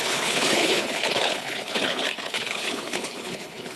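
Dry fallen leaves crackling and rustling as they are scooped up by hand and spread as mulch around the base of a sapling. Loudest in the first second or so, then thinning to lighter crackles.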